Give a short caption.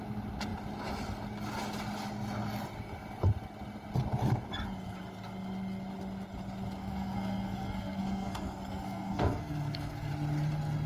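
Freightliner M2 rear-loader garbage truck's diesel engine idling steadily while plastic litter bins are knocked against the rear hopper, making several sharp clanks.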